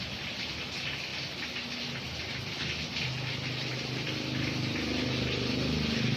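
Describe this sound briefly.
Heavy rain hissing steadily on the road and awning.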